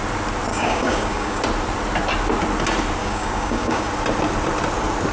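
Wooden chopsticks clicking and tapping against a metal wire rack and pieces of roasted pork belly as they are turned over: light, irregular clicks, one or two a second, over a faint steady hum.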